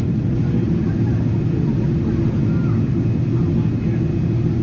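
Steady low rumble of a Boeing 777-300ER's engines and airflow heard inside the cabin in flight, at an even level with no sudden changes.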